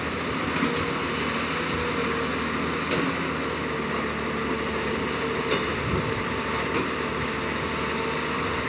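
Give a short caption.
Tata Hitachi 200 hydraulic excavator's diesel engine running at a steady pitch.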